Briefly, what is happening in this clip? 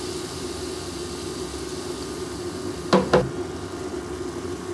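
A steady low kitchen hum.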